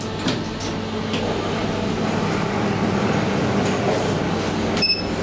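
Rumble of a metro train in the station, growing slowly louder, with a sharp metallic click about five seconds in.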